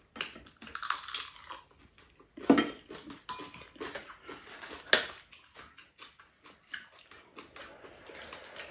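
Chopsticks and a spoon clicking and scraping against bowls and a frying pan, with chewing; a few sharper knocks, the loudest about three and five seconds in.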